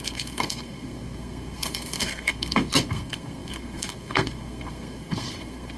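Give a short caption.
Trading cards being handled, shuffled and set down on a table: scattered faint clicks and taps of card stock at irregular intervals, with a few sharper ones.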